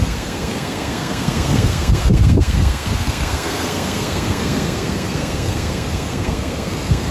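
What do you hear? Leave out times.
Strong wind gusting through the backyard trees, leaves rustling, with gusts buffeting the microphone.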